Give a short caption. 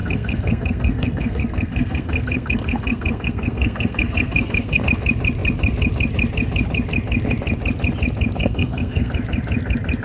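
An insect chirping in fast, even pulses that never stop, over a low rumble and a faint steady hum.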